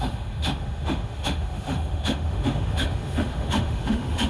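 Narrow-gauge steam train under way: a steady low rumble with a regular beat about three times a second.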